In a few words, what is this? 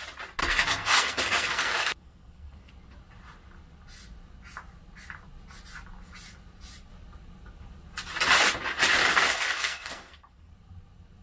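paper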